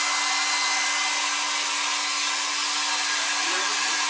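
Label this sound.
hair dryer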